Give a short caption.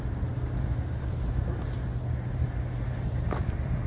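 Steady low engine drone under open-air background noise.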